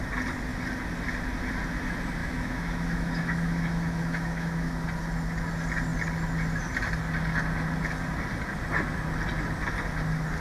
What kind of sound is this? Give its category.
Soundscapes > Nature